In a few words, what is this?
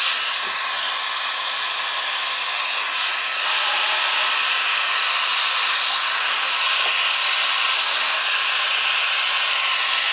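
heat gun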